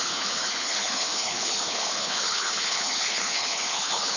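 Steady, even hiss of a DIY CNC router at work, its spindle running while it mills a pocket in an aluminium motor mount plate.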